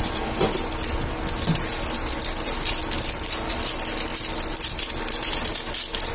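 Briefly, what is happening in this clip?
Squid stew in tomato broth boiling in a pan, with irregular bubbling and popping.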